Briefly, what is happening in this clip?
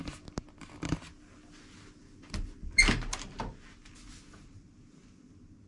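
Hotel room doors being handled.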